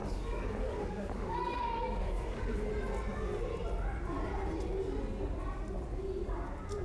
L'Hocaille, Ottignies-Louvain-la-Neuve, Belgique - Going to the swimming pool
A second group of children is arriving in the street and they walk to the swimming pool.